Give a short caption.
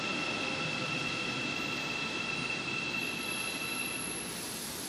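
A Busan Metro Line 3 train moving along the platform behind the screen doors: a steady rumble of wheels on rail.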